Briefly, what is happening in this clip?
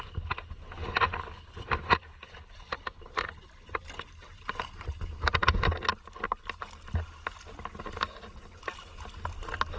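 Water splashing and sloshing around a small wooden fishing boat, with scattered knocks over a low rumble.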